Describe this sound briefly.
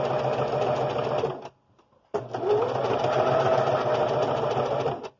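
Singer electric sewing machine stitching appliqué in three runs, its motor hum rising in pitch as each run starts.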